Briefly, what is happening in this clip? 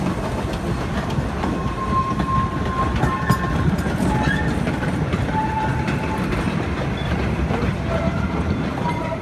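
Narrow-gauge steam train passing close by: the locomotive's exhaust beats.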